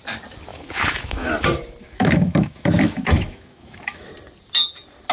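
Steel cart tongue being fitted by hand to an ATV's rear hitch: irregular metal clanks, knocks and scraping as the parts are pushed together and the hitch pin is worked in, with a short ringing metallic clink about four seconds in.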